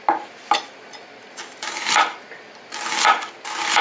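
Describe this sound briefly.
Kitchen knife chopping vegetables on a plastic cutting board. There are a few scattered strokes.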